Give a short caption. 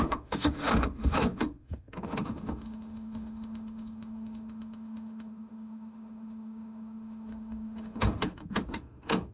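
Aiwa AD-WX333 dual cassette deck being handled: plastic clacks and rattles of the cassette doors, cassettes going in and out, and transport keys clicking.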